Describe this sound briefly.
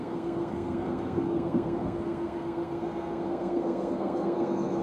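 Jet airliner engines running at idle as the aircraft taxis: a steady drone with one constant hum through it.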